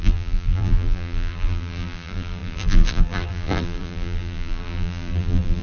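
Wind buffeting the camera microphone on a moving mountain bike, a constant low rumble. A quick run of sharp clicks or rattles comes about two and a half to three and a half seconds in.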